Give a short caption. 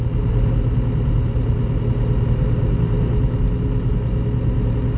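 Scania K360IB coach's DC13 inline-six diesel engine running steadily, a low even drone that holds the same pitch throughout.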